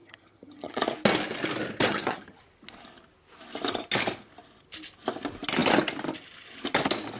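Die-cast metal toy cars clinking and clattering against each other and the table as they are picked up and moved, in several short bursts.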